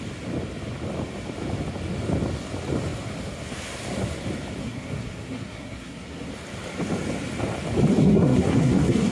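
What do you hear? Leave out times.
Wind buffeting the microphone over the rush of ocean surf on a beach.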